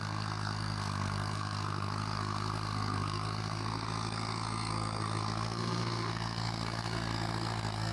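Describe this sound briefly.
Kubota tractor's diesel engine with a modified loud exhaust of twin straight stacks, running steadily under load while it pushes dirt.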